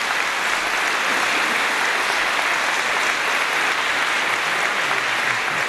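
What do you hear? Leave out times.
Concert audience applauding.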